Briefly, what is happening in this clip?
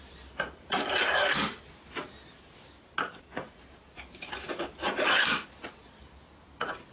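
Aluminium linear bearing blocks being handled and slid onto steel guide rods in a plywood frame: three short scraping bursts, each ending in a sharp knock, with lighter clicks between.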